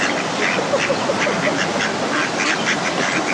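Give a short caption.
Mallard ducks calling: a steady run of many short, high calls.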